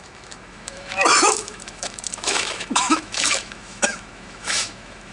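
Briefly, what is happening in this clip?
A man coughing hard in a series of fits.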